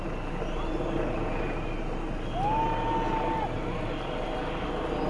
demonstrations against corrupted authorities ... police chopper arrived at the end of recording, it is just before tear gas shower, police on horses and on the ground executed violence against people